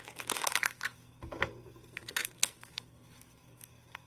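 Serrated knife cutting through a toy capsule's plastic wrap, crinkling for about a second, then a few sharp plastic clicks and taps as the capsule is opened.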